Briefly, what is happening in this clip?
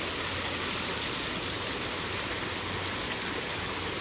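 Small cascade of water splashing down over rocks into a pool.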